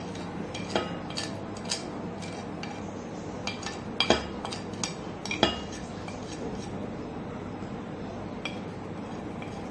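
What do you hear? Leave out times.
A spoon clinking and scraping against a ceramic plate and bowl while dry ingredients are tipped in and stirred into warm water to dissolve the yeast.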